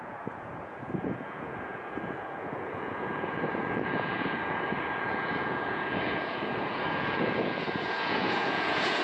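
Twin-engine business jet on final approach with its landing gear down, its engine noise growing steadily louder as it closes in and passes low overhead. A steady high whine sits over a rushing sound that is loudest near the end.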